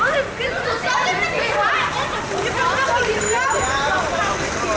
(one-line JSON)
{"title": "Amsterdam, Nederlands - Children talking", "date": "2019-03-28 11:30:00", "description": "Children talking loudly into one of the main touristic avenue of Amsterdam. I follow them walking quickly.", "latitude": "52.37", "longitude": "4.90", "altitude": "4", "timezone": "Europe/Amsterdam"}